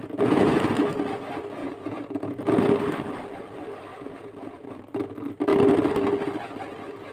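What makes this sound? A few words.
balloon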